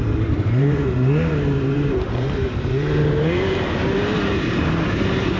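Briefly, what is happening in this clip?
2016 Polaris RMK 800's two-stroke twin engine, fitted with a Bikeman aftermarket exhaust can, running under way, its pitch rising and falling again and again as the throttle is worked on a tight, winding snow trail.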